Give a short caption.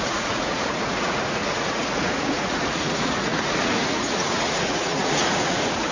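Tsunami floodwater rushing, loud and steady.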